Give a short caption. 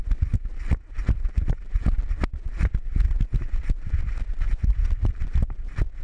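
GoPro strapped to a running dog's back, jostled with every stride: rapid, irregular knocking and rubbing over a low rumble.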